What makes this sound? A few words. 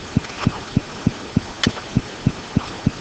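thumping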